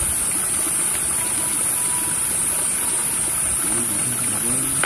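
Steady high-pitched insect chorus with a slight regular waver, with faint voices near the end and a single sharp click just before it ends.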